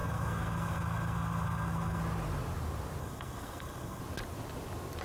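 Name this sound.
engine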